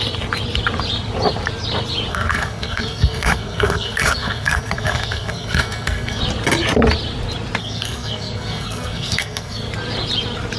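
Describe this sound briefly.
Snapper being gutted with a filleting knife on a plastic barrel lid: irregular clicks, taps and wet handling sounds as the knife cuts and the guts are pulled out, with a few sharper knocks of knife or fish against the lid.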